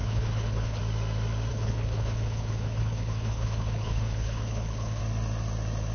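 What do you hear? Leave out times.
Kubota MU4501 tractor's diesel engine running steadily under load as it pulls a 7-foot Shaktiman rotavator, a constant deep hum that fades slowly as the tractor moves away.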